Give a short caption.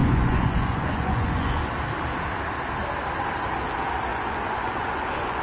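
Steady, high-pitched chorus of night insects.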